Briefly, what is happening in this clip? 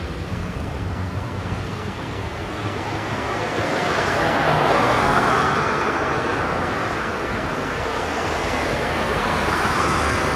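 Road traffic on the street: cars passing one after another, each swelling and fading, over a steady low engine hum.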